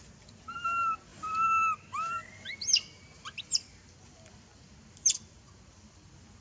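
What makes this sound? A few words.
animal calls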